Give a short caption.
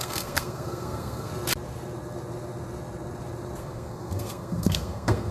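Dried anchovies dropped into a stainless steel pot of water, clicking sharply against the metal.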